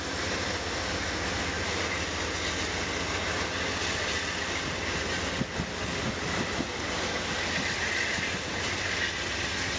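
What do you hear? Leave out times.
Amtrak Pacific Surfliner bi-level passenger train rolling past on the station tracks: a steady rumble and clatter of wheels over rail.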